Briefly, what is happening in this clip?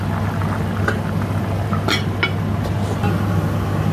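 A pot of curry simmering, with small bubbling pops over a steady low hum.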